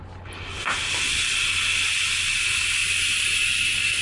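A sharp click about half a second in, then a steady hiss for about four seconds as the Coilart Dpro Mini single-coil rebuildable dripping atomizer fires and air is drawn through its fully open airflow holes. The hiss cuts off suddenly.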